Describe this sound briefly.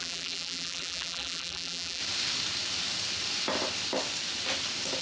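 Mushrooms sizzling steadily in oil in a skillet. Irregular sharp knocks run over the sizzle: a knife chopping green onions and bok choy on a wooden cutting board.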